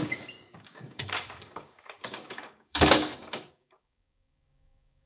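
A flat's front door being unlatched and opened, with a run of clicks and knocks from the lock and handle. Then the door shuts with a heavy thud about three seconds in.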